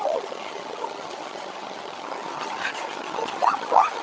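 Shallow stream running over rocks, with a couple of short high-pitched exclamations at the start and a quick run of louder yelps near the end from the boys.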